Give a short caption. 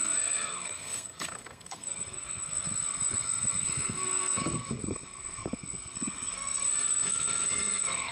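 Twin electric motors and propellers of a small foam RC plane whining in flight, their pitch stepping and gliding up and down as the throttle changes. Wind rumbles on the microphone.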